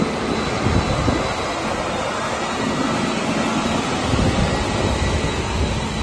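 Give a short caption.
CLAAS Axion 930 Terra Trac tractor running under load as it pulls a seeding implement past at close range.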